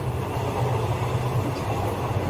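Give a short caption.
Running noise of a moving KTMB passenger train: wheels on the rails and the rattle of the carriages.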